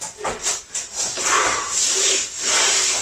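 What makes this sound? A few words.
breathing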